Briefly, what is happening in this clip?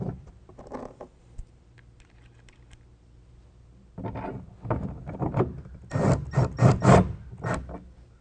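Cordless Milwaukee impact driver running bolts into a bracket in several short bursts with pauses between. The loudest bursts have a dense, rapid hammering rattle.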